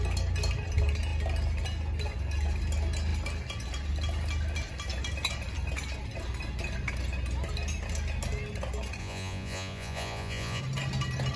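Continuous clanking and ringing from people lining the street, dense and without pause, over a low steady rumble of cars rolling slowly past.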